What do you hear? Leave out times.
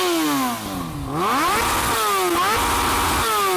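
Yamaha R1 inline-four sportbike engine revving hard through a Yoshimura RS-3 exhaust, its pitch rising and falling through repeated revs.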